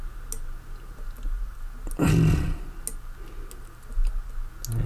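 Dimple pick working inside a dimple-lock cylinder under tension: faint, scattered small metal clicks as the pick lifts and tests the pins. A short, louder rush of noise comes about two seconds in.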